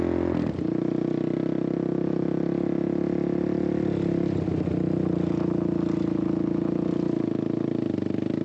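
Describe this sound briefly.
ATV engine running at a steady, even pitch while riding, with small changes in throttle now and then.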